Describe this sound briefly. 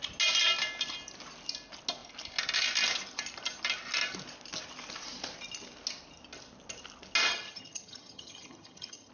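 Hands scooping rice off stainless steel plates, with fingers and metal rings scraping and clinking against the metal.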